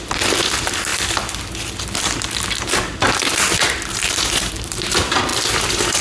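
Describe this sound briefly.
Glittery slime mixed with beads and sequins being kneaded, squeezed and stretched by hand, giving irregular sticky crackles and clicks.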